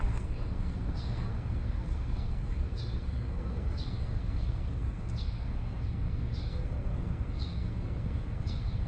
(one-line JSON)
{"title": "協天宮, 頭城鎮大坑里 - In the temple plaza", "date": "2014-07-29 12:48:00", "description": "In the temple plaza, Traffic Sound, Birdsong, Small village, Hot weather", "latitude": "24.86", "longitude": "121.83", "altitude": "7", "timezone": "Asia/Taipei"}